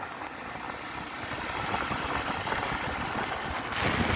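Wind buffeting the microphone over the low rumble of a 150 cc motorcycle riding along a dirt road, growing louder about four seconds in.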